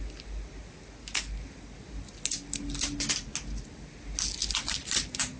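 Small plastic bags of diamond-painting drills being handled: faint crinkling and scattered sharp clicks, one louder click about a second in and quick clusters of clicks near the middle and toward the end.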